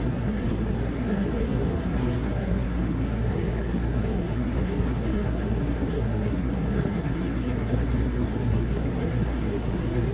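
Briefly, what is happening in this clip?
Steady engine drone and road noise inside a moving vehicle's cab.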